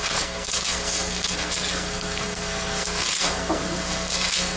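Bible pages being turned: scattered short paper rustles and soft clicks, over a steady low electrical hum.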